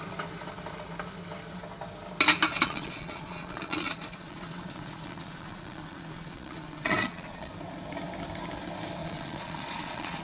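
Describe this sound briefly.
Steady rumble and hiss of a stovetop steamer pot heating water.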